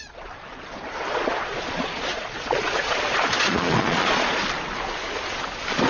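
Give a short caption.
Humpback whales lobtailing: heavy tail slaps on the water surface.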